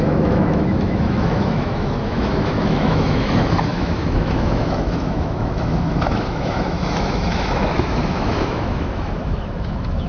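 Wind buffeting the microphone over surf washing against jetty rocks, a steady rushing noise with a few faint knocks.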